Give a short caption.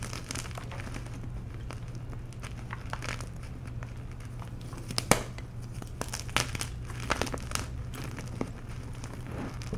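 Soft dyed chalk blocks dusted with glitter being squeezed and crumbled into powder by bare hands: an irregular run of crisp crunches and crackles, with sharper snaps now and then as pieces break off.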